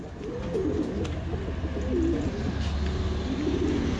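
Domestic pigeons cooing in a loft: a few short wavering coos, over a low steady hum.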